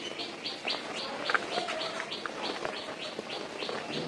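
Dry cement powder and small lumps crumbling and sifting through fingers into a plastic tub: a soft hiss with small gritty clicks. A bird chirps over it, a short high chirp repeating about four times a second.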